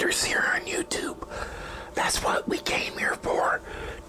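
A man whispering, in a run of short phrases, close to a clip-on lapel microphone.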